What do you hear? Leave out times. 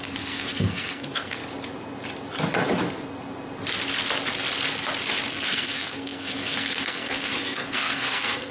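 Cardboard and plastic camera packaging being handled: scattered scrapes, taps and rustles as the camera body is worked out of its inner cardboard box and bubble wrap.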